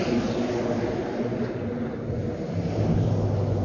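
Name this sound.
outboard motor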